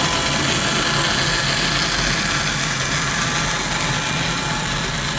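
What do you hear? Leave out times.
Intermountain N scale model train running on DC power with no sound decoder.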